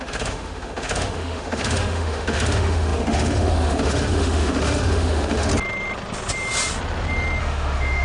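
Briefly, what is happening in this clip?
Heavy truck engine running with a regular chugging beat.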